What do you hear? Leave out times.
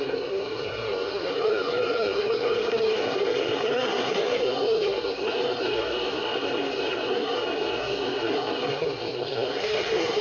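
1/16-scale RC Sherman tank running and driving on a hard floor: a steady mechanical hum with a repeating pulsed tone, and gear and track whirring and rattling that swell several times as it moves.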